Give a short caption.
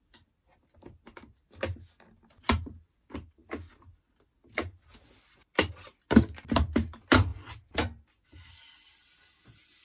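Wood and plastic bar clamps being set and tightened along a glued-up wooden rail.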